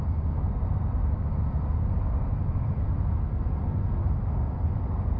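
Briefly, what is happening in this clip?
Cabin noise of a Bangkok Airport Rail Link electric train running at speed along the elevated viaduct: a steady low rumble of wheels and running gear.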